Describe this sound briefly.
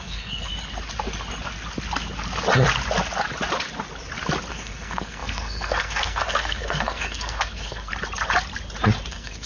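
Spaniels wading and splashing in a shallow muddy stream, with water sloshing and trickling.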